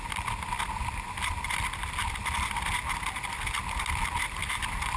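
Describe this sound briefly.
Wind buffeting a GoPro camera hung from a kite.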